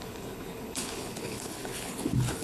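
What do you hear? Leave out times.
Gloved hands handling a calfskin leather shoulder bag.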